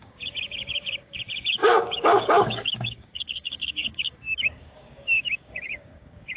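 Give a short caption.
Rapid high-pitched chirping and twittering from a small animal.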